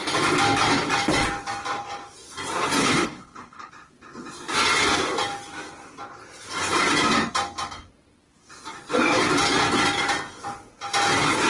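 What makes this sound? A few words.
cable machine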